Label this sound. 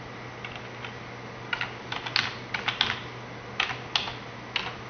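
electrical connector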